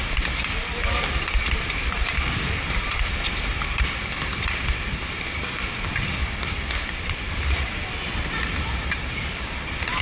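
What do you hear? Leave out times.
Ice skate blades on the rink ice with each skating stroke.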